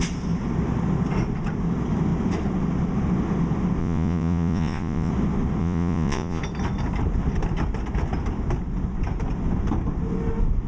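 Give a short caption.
Garbage truck's diesel engine running steadily as the hydraulics drive the rear cart tippers of a Heil PowerTrak rear loader, dumping trash carts into the hopper.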